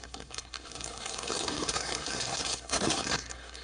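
Plastic packaging crinkling and rustling as a poly mailer and a small clear plastic parts bag are handled and opened, with a sharper crackle about three seconds in.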